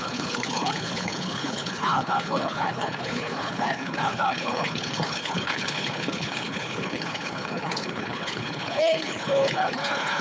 Avenue de Lecole, Kinshasa, République démocratique du Congo - stone quarry
People break stones, hammering, talking and singing.